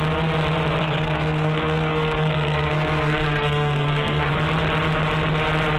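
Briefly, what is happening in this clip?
Blade 350QX quadcopter's brushless motors and propellers buzzing steadily.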